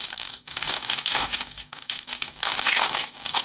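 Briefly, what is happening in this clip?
Foil Yu-Gi-Oh! booster pack being torn open by hand, its wrapper crinkling.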